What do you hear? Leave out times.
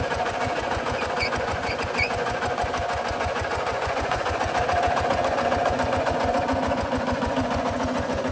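Kubota RT140 DI single-cylinder diesel engine on a two-wheel walking tractor, running steadily under load as it works dry soil, a rapid even beat of firing strokes.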